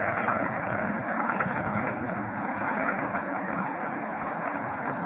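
Steam locomotive hauling a passenger train along the line, heard as a steady, even running noise with no separate exhaust beats standing out.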